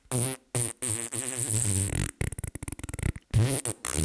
Farts Fake 001.
fake, fart, rectum, bowel, funn, rectal, funny, farts, smell, brew, amek, macabre, breaking, trump, gass, weird